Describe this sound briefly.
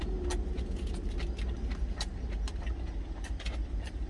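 Steady low rumble of an idling truck engine heard inside the cab, with scattered light clinks and scrapes of a spoon against a stainless-steel lunch container.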